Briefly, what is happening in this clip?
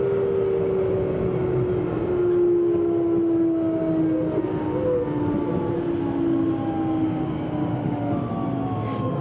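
Keio Series 8000 electric train's GTO-thyristor VVVF inverter whining in several tones that fall slowly in pitch as the train slows under electric braking, over steady wheel-and-rail rumble heard inside the car.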